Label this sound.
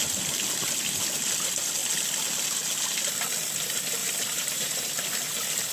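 running water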